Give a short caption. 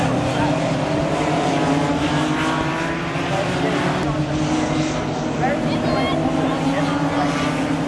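BMW 3 Series race cars' engines running hard on track, several overlapping engine notes rising and falling as the cars accelerate, brake and pass through the corners.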